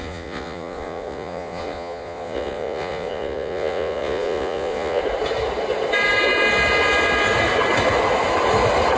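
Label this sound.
train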